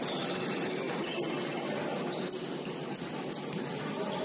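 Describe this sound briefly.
Basketball shoes squeaking on a gym floor.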